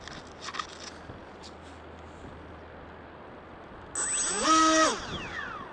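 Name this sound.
model plane motor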